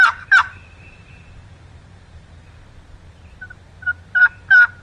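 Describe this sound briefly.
Wooden turkey box call yelping.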